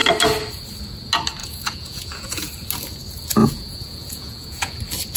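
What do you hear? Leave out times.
Sparse metallic clicks, taps and light scrapes of steel brake parts being handled while a band brake shoe return spring is worked back into place in an Allis-Chalmers 175 tractor's rear brake housing.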